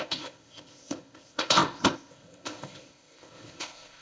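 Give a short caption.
Scattered clicks, taps and knocks of plastic and sheet metal as a low-profile graphics card is seated into a PCI Express x16 slot inside a desktop PC case.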